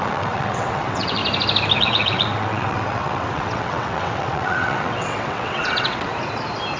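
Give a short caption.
House wren singing.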